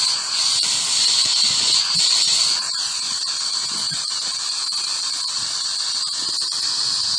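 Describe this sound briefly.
Ghost Radio spirit-box app putting out steady static hiss with a high, even whine over it.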